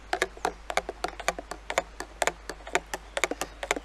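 Long spoon stirring juice in a clear plastic juicer jug, tapping against the jug's sides in quick, slightly irregular clicks, about four or five a second.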